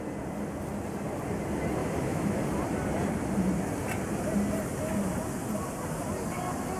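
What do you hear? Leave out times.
City street ambience.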